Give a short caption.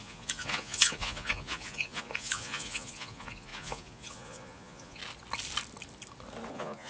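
Close-miked eating of spicy mixed noodles with aged kimchi.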